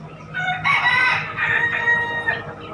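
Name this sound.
rooster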